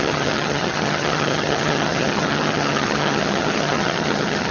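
Small cascade of river water tumbling over rocks: a steady, even rush.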